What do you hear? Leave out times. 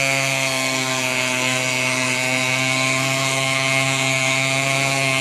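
Two-stroke petrol abrasive rail cut-off saw running steadily at high revs under load, its disc grinding through a steel rail with a bright hissing whine. It is cutting out a defective rail weld.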